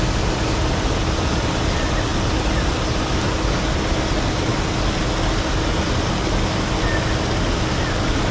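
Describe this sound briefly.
A steady, even rushing noise with a faint low hum under it, unchanging throughout.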